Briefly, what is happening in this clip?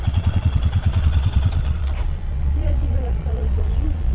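Motorcycle engine running with road and wind rumble while riding.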